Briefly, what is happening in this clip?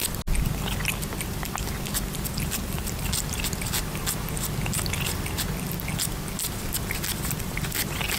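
A cat licking a lickable cream treat from a squeeze tube, close up.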